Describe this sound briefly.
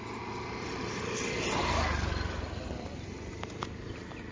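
A motor vehicle passing by on the road.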